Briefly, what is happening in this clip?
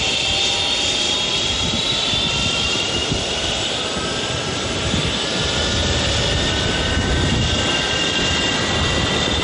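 Airbus H135 rescue helicopter running up on the ground before take-off: a high turbine whine climbs steadily in pitch as the engines and rotor build speed.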